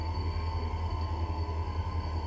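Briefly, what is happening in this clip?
A stationary diesel-electric locomotive idling with a steady low rumble, a continuous high whine running above it.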